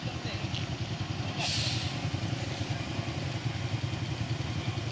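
A light truck's engine pulling hard at low revs as it climbs a steep dirt-and-gravel slope under load. A short hiss comes about two seconds in.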